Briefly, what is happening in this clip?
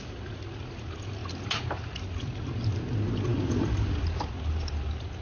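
Automatic transmission fluid trickling and dripping from the opened valve body of a Perodua Myvi gearbox into a drain pan, under low rumbling handling noise. A few sharp clicks stand out.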